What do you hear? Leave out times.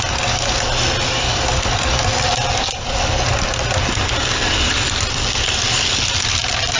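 HO scale model freight train rolling past close by: a steady rattle and hiss of the wheels and cars on the track, with rapid clicking.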